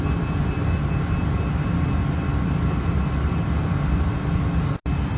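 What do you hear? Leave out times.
Steady cockpit noise of an airliner climbing out after take-off: air rushing past and engine hum.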